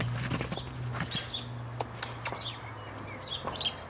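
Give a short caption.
Hooves of a mare and her newborn foal on straw-covered dirt.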